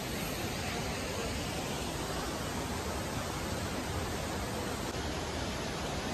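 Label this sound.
waterfall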